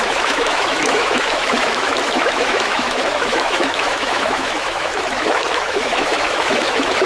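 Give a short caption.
Waterfall's rushing water: a steady, even splashing hiss with no pauses or changes.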